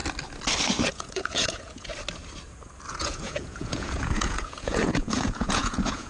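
Close handling noise as a caught walleye is dealt with at the water's edge: a run of sharp clicks and scrapes of hands and gear near the microphone, a short lull, then another cluster of clicks.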